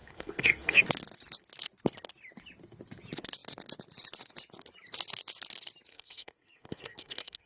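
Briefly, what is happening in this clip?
Pekin ducklings peeping while they shuffle and scratch in wood-shaving bedding and brush against the microphone.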